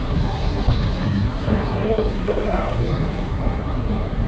中平黃昏市場, Taoyuan Dist. - dusk market
Walking in the traditional dusk market, Traffic sound
Taoyuan District, Taoyuan City, Taiwan, 15 July 2017